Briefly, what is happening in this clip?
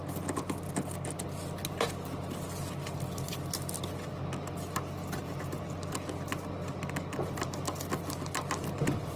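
Small clicks and taps from handling tools and phone parts during smartphone repair work, at irregular intervals, over a steady low hum.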